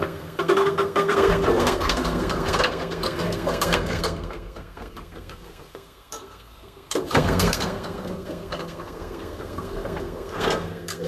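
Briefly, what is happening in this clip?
1960 Schindler traction elevator travelling: a steady low machine hum with recurring rattling of the car and its doors and a few sharp clicks.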